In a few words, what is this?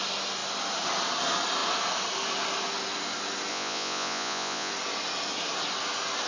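vacuum cleaner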